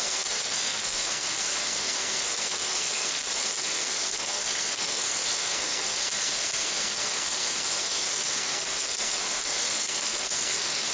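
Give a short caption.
A bathroom shower running steadily, its water spray making an even hiss.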